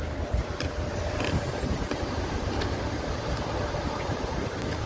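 Steady low rumble of a stopped car's idling engine, heard from inside the cabin, with a faint steady hum.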